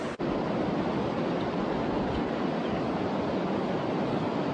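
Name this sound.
river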